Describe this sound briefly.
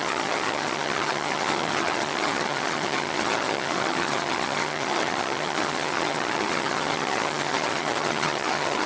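Rain falling steadily, an even hiss with no single drops or knocks standing out.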